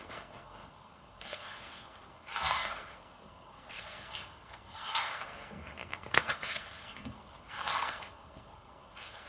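Glossy pages of a photobook being turned by hand: a run of short papery swishes and flaps, about one a second.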